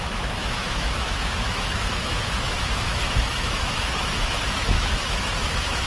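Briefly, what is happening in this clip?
Steady rush of flowing water, with a low wind rumble on the microphone.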